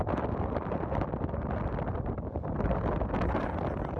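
Strong wind buffeting a phone's microphone: a loud, continuous, gusting rush heaviest in the low end, with a few brief crackles.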